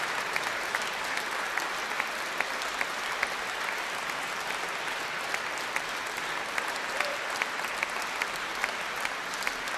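Concert-hall audience applauding steadily, with individual claps close by standing out at an even pace, a few a second.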